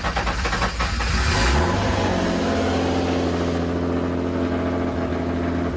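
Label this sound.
car engine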